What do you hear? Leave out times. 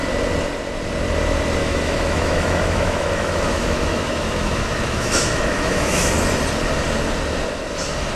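A road vehicle on the move: a steady low engine hum with road and wind noise that hardly changes.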